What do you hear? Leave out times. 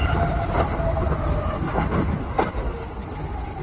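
E233 series electric train running on the rails, heard from the cab: a steady rumble with a faint steady whine and a few sharp clicks over the track.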